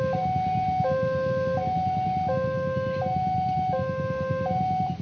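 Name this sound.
crossing alarm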